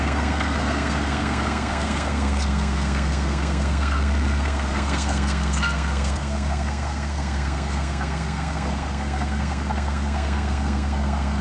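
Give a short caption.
Komatsu D58E crawler dozer's diesel engine running steadily at a loud, constant level as the machine works dirt.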